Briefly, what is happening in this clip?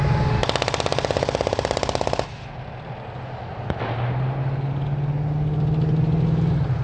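Tracked Bradley fighting vehicles driving, their diesel engines rising and falling in pitch as they maneuver.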